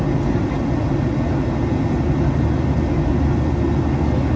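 Steady, loud, low rumble of a Boeing 737-800's CFM56-7B jet engines, heard from inside the passenger cabin.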